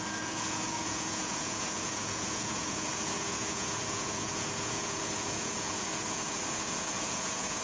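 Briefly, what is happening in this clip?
GDZ-125-6 high-speed CNC router spindle milling a metal plate while the coolant mist nozzle sprays with a strong hiss.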